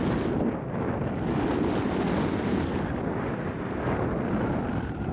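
Wind rushing over the camera microphone of a paraglider in flight: a steady, gusting rush that picks up just after the start.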